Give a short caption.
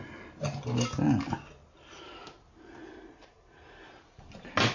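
Hard plastic ice-maker parts being handled and fitted together: scattered clicks, knocks and light rattles.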